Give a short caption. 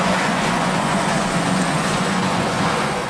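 OO gauge model locomotive running on the layout's track.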